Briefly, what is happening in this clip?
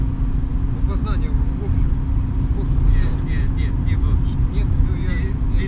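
Steady engine and road rumble inside the cabin of a moving passenger van, with a constant low hum beneath a man's talking.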